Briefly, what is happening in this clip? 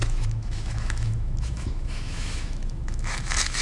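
Dry sheets of toasted nori seaweed crinkling and tearing as they are pressed, rolled and handled.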